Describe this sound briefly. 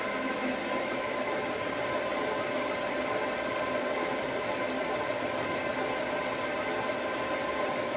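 Dry offset cup printing machine running steadily.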